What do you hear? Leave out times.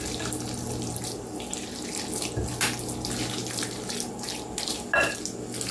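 Wooden spoon stirring wet chicken pot pie filling in a glass pie dish: soft squelching with scattered taps of the spoon on the glass.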